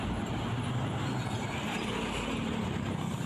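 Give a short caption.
Heavy diesel trucks running as they pass close by in steady road traffic.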